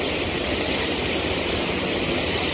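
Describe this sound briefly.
Steady, even rumble and hiss of distant engine noise.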